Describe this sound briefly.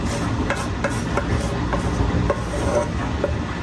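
A steady low rumble throughout.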